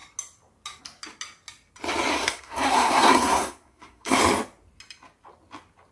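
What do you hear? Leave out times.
Metal chopsticks and tongs clicking and scraping against plastic and ceramic bowls while noodles are served and eaten.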